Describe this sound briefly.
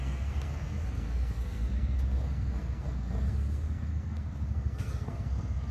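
Off-road 4x4 engine running steadily at low revs, a continuous low rumble.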